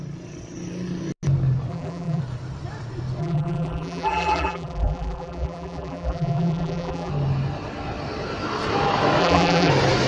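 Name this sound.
car horn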